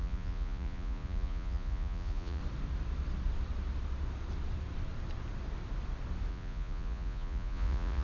kautenbach, through road 322, traffic
more traffic sound - here a row of cars driving in both directions of the street.
Kautenbach, Durchgangsstraße 322, Verkehr
Das Geräusch von Verkehr. Hier ein einzelnes Auto gefolgt von Motorrädern.
Kautenbach, rue traversante n°322, trafic
Le bruit du trafic Ici une voiture seule suivie de mot
Project - Klangraum Our - topographic field recordings, sound objects and social ambiences